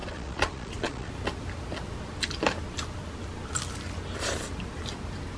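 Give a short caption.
Close-up chewing and biting into crispy fried chicken pieces from a Kyochon combo.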